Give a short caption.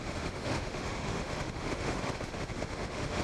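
Steady rush of wind and road noise over the running engine of a 2009 Kawasaki KLR 650, a single-cylinder dual-sport motorcycle, cruising at road speed. The wind hits the camera's microphone.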